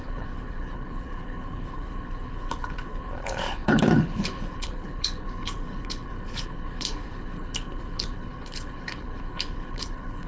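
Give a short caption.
A person chewing a fish sandwich close to the microphone.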